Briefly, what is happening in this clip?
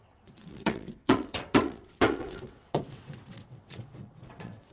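A run of irregular knocks and thunks.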